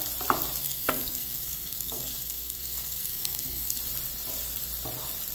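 Diced carrots and onions sizzling in oil in a nonstick kadai while a spatula stirs them, with a handful of short scrapes and knocks of the spatula against the pan.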